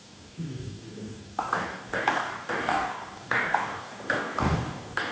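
Table tennis rally: the ball clicking sharply off the bats and the table in turn, about two or three clicks a second, starting a little over a second in.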